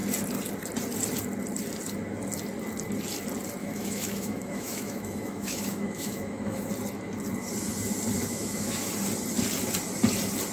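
Hands kneading moist fresh chhena against a stainless-steel plate: faint, repeated soft wet rubbing and squishing strokes as the cheese is mashed smooth.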